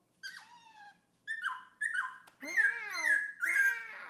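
A caged black-throated laughingthrush singing. First comes a string of short whistled notes that slide down in pitch. From about two and a half seconds in come louder arched, voice-like calls that rise and fall.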